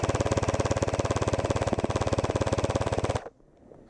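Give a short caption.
Gel blaster firing on full auto.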